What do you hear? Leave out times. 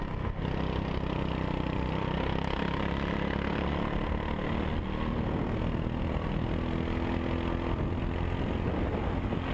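Go-kart engine running hard around a track, heard from on board the kart, its pitch repeatedly rising and falling as the kart speeds up and slows down.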